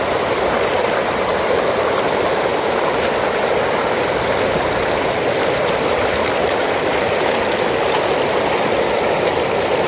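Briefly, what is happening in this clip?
River water flowing steadily over a shallow cobble riffle.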